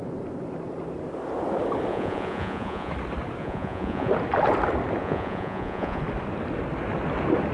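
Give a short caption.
Underwater ambience.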